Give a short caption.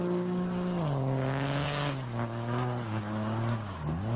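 Lifted pickup truck doing a burnout.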